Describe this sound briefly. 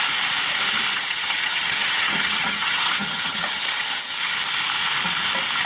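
Chopped snake gourd sizzling in hot oil in a steel kadai while being stirred with a perforated steel ladle: a steady frying hiss broken by scattered clicks and scrapes of the ladle against the pan.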